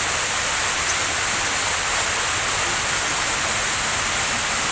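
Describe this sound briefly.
Steady, even outdoor background hiss.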